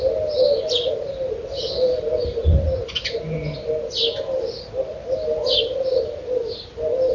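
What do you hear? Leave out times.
Birds.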